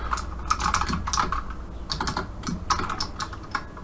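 Typing on a computer keyboard: an uneven run of keystroke clicks as a line of code is entered.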